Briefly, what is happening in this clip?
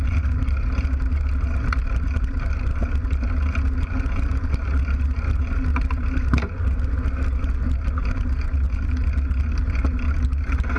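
Steady loud rumble of a mountain bike's knobby rear tyre rolling and wind buffeting, heard from a camera mounted right at the rear wheel, with a few sharp knocks along the way.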